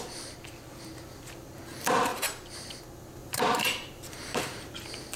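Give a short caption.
Kitchen knife cutting green onions on a thin plastic cutting mat.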